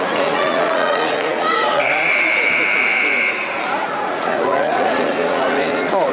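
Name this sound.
buzzer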